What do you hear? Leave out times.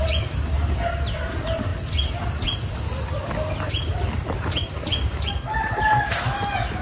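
Domestic chickens clucking.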